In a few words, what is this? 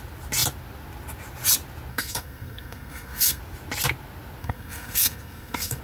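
trading cards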